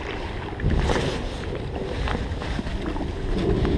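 Wind rumbling on the microphone, with sharp splashes from a hooked bass thrashing at the surface close to shore.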